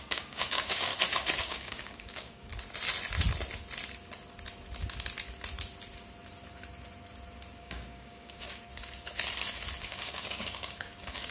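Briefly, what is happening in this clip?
Foil sachets of Nescafe Classic instant coffee being handled and emptied into a plastic tub: crinkling packaging and a rapid ticking patter, in several spells.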